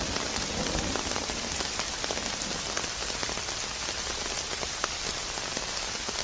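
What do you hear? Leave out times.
Steady heavy rain falling.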